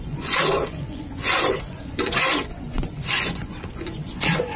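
Cow being milked by hand into a steel pail: jets of milk squirt into the pail with a hiss, five squirts at about one a second.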